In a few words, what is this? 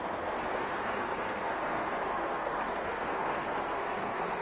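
applause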